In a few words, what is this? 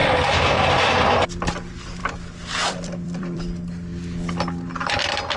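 floor jack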